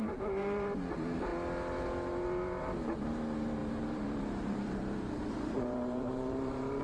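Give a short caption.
Superbike engine pulling hard under acceleration. Its pitch climbs and drops back at each upshift, several times.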